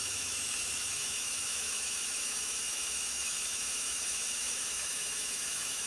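Mollar CDID20500 cordless drill running steadily under load, its Sutton bit boring into metal, with a continuous high whine over a grinding hiss. The bit is one the user calls not very sharp.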